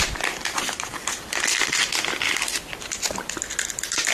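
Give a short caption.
Foil wrapper of a counterfeit Pokémon Sun & Moon booster pack crinkling and tearing as it is opened by hand.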